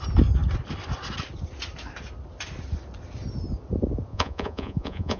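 Hand screwdriver driving a screw through a plastic hood bug deflector into its mounting bracket: scattered small clicks and handling knocks, with a heavier thump about half a second in. Faint bird chirps twice in the background.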